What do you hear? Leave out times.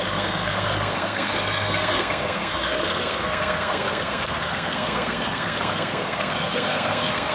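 Small electric 1:18 scale RC crawler truck (EazyRC Toyota Land Cruiser, plastic axle and transmission gears) whining as its motor and gears drive it through a shallow rocky stream; the drive hum comes and goes as the throttle is worked, over the rush of running water.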